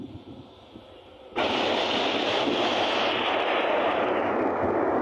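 Runaway grain-train wagons crashing at speed: a sudden loud crash about one and a half seconds in that runs on as a heavy rumbling din for several seconds, its hiss fading near the end.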